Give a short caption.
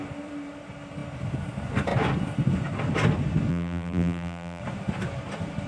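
A Sumitomo hydraulic excavator's diesel engine runs while the machine digs.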